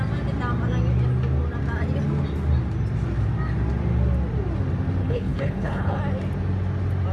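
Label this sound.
bus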